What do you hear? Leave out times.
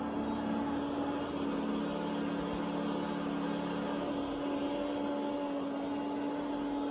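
Ecovacs Deebot O950 robot vacuum cleaning a rug with Carpet Boost on, which raises its suction on carpet: a steady motor hum with a strong low tone and fainter higher tones.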